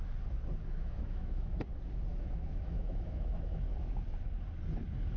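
Off-road vehicle driving over a rough, rocky dirt track, heard from inside the cabin: a loud, steady low rumble of engine and road noise with wind buffeting the microphone, and one sharp knock about one and a half seconds in.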